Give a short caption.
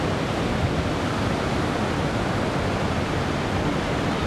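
P-51D Mustang's Packard Merlin V-12 engine droning during an aerobatic routine: a faint low hum that shifts a little in pitch, under a steady rushing noise.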